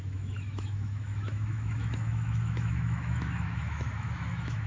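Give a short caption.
A car passing by.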